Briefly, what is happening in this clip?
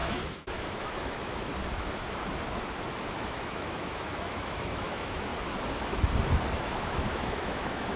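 Steady rushing of a rocky jungle stream and its small waterfall cascades.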